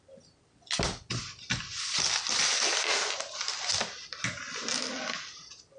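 Markers set down on a table with a few sharp knocks, then a long paper rustle as a notebook is pulled across the table into place, and a single knock near the end.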